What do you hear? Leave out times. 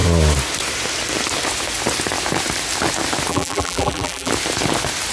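Steady rain, with many small drops ticking on an open umbrella overhead.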